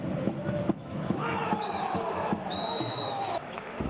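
Futsal ball being kicked and bouncing on an indoor court, a string of sharp hits, with players and bench shouting.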